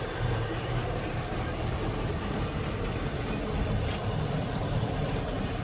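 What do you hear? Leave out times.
Volvo Penta 8.1L marine V8 starting from cold.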